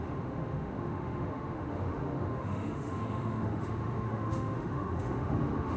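Steady road and tyre rumble with engine noise, heard inside a car's cabin at freeway speed, with a few faint high clicks.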